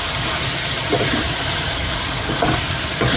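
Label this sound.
frying pan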